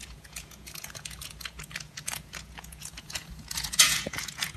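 Small plastic bag around a remote control crinkling and crackling in small clicks as it is handled and pulled open, with a louder tearing rustle about four seconds in.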